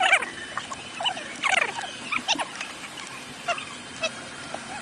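Several short squeaks of plastic dashboard trim rubbing as hands and a small tool work the centre console, some sliding down in pitch.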